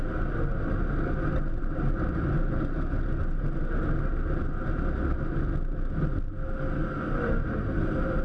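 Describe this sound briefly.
Cub Cadet LTX 1050 KW lawn tractor's engine running steadily under load while plowing snow, with a constant higher whine above the engine note.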